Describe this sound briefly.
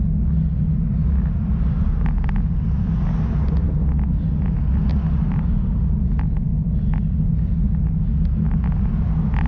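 Steady low rumble of road and wind noise picked up by a camera mounted on a bicycle climbing a lane.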